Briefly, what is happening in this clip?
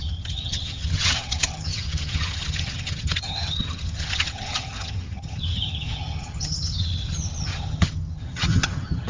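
Rustling and scraping of paracord being wrapped and pulled tight around three hardwood poles, with dry leaf litter crackling as the hands and knees move.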